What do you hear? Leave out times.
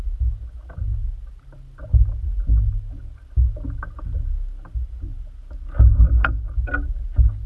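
Water slapping and sloshing against a plastic sit-on-top fishing kayak, with an uneven low rumble and scattered knocks and thumps as a lingcod is netted and handled aboard.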